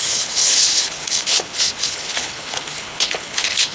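The long spiral zipper of a ZipIt Cabana bag being run open, unwinding the bag into a single strip. There is a steady rasp for about the first second, then short scattered zips and clicks as the strip is pulled apart.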